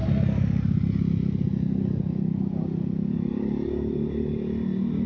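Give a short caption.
Vehicle engine and road noise while driving through traffic.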